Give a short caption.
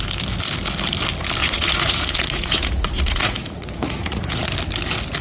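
Clear plastic packaging bags crinkling and rustling as the figure parts are handled and unwrapped.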